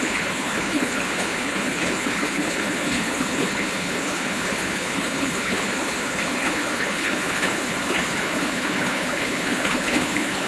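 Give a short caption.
Aquarium airstone on an air line bubbling steadily in a shallow tank: a continuous rushing of air bubbles breaking at the water surface.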